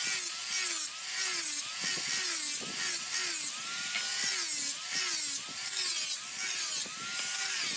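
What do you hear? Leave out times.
Angle grinder with a sanding disc on a backing pad, sanding a wooden board. The motor's whine dips in pitch again and again as the disc is pressed into the wood and picks back up as the load eases, over a steady gritty hiss from the abrasive.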